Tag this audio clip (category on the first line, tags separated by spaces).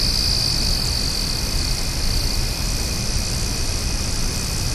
Sound effects > Natural elements and explosions
crickets night nature chirping insects bugs